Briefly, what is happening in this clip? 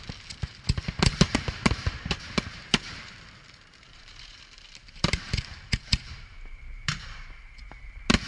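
Aerial fireworks display: a rapid, irregular series of bangs as shells are launched from the ground and burst overhead.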